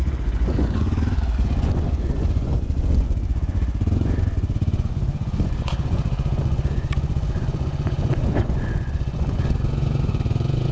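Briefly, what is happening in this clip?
Off-road dirt bike engine running at low revs over rough rocky ground, its pitch rising and falling as the throttle is worked.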